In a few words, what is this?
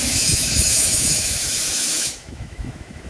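steam locomotive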